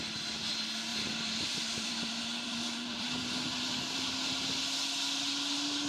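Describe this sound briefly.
Eurocopter EC145 helicopter running on the ground, its twin turboshaft engines and main rotor making a loud steady whine and rush.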